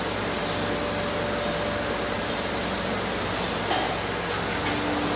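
Steady, even rushing noise of workshop background, with a faint tap about four seconds in.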